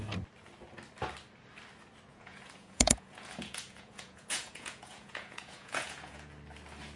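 Crinkling and rustling of a plastic courier mailer being torn open and unwrapped by hand: scattered small crackles, with one sharp snap about three seconds in.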